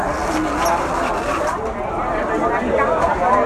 Soundscapes > Other
Sound environment in 'đám giỗ' party. Many people talk. Record use iPhone 7 Plus smart phone 2025.07.04 10:29